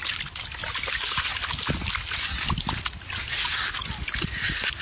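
A shovel digging into stony, gravelly earth: irregular scraping and crunching, with sharp clinks as the blade hits stones.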